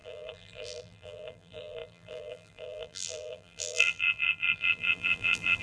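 Call-progress tones from a VTech cordless phone handset. A two-note low tone beeps about twice a second: the fast busy, or reorder, tone of a line left open without a call going through. About four seconds in it gives way to a louder, higher off-hook warning tone pulsing about five times a second, the signal that the phone is off the hook.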